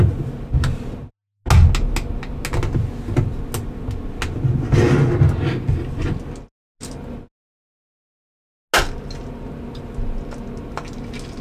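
Hard 3D-printed plastic parts handled and pressed together: scattered clicks, taps and rubbing, with a sharp knock about one and a half seconds in and another about eight and a half seconds in.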